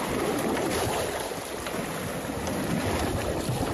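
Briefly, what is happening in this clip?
Wind on the microphone and sea water sloshing and splashing around the stern of a small boat, rising and falling unevenly.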